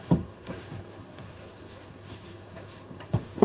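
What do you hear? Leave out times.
Gloved hand mixing stiff cookie dough in a glass bowl: rubbing and squishing, with irregular knocks of the hand against the bowl.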